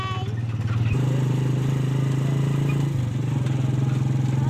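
Small motorcycle engine running steadily under way, heard from the passenger seat as the ride goes on. The engine note gets louder about a second in and eases briefly near three seconds.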